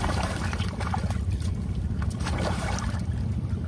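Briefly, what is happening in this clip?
Splashing and sloshing in shallow water, in several short irregular bursts, as a Komodo dragon tears at a large fish, over a steady low rumble of wind on the microphone.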